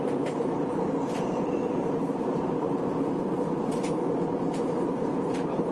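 Steady cabin noise of an Airbus A321-231 airliner in flight: an even roar of engines and rushing airflow heard from a window seat. A few faint clicks sound over it.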